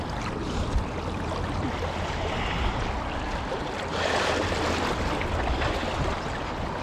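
Steady wash of flowing river current, with a single sharp knock about a second in and a brief louder swell of noise around four seconds in.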